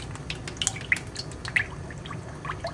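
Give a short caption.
Vegetable oil pouring in a thin stream from a plastic jug into an empty ceramic-coated frying pan, a soft trickle with many small scattered plinks and drips.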